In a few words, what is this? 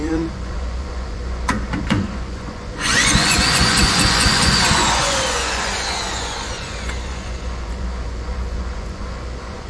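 small engine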